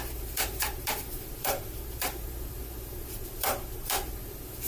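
Cardboard paper towel tube boomwhackers being tapped to test their pitch: about eight short hollow knocks at an uneven pace, a few with a brief ring, then a pause for the last second.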